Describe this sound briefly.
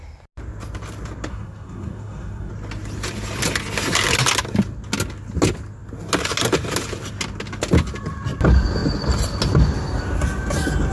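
Hands handling a plastic dashboard gauge pod and an antenna cable: scattered clicks, taps and rustles of plastic and cable.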